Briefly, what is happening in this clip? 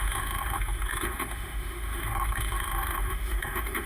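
Steady low rumble of a sport-fishing boat at sea: its engine running, with wind and water noise over it.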